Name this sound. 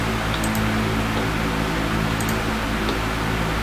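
computer mouse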